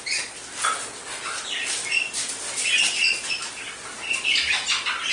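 Birds chirping in short, irregular calls, busier near the end.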